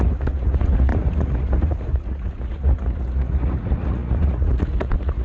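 Wind buffeting the microphone, with the rustle and scattered sharp clicks and knocks of a monofilament gill net being hauled hand over hand into a small fishing boat.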